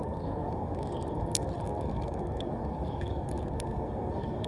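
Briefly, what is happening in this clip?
Scattered sharp clicks of a house finch pecking and cracking sunflower seeds on a plastic tray feeder, over a steady low background noise.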